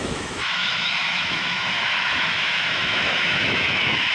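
Jet airliner's engines running with a steady hissing whine that slowly grows louder as the aircraft lines up on the runway. A low rumble gives way to it abruptly about half a second in.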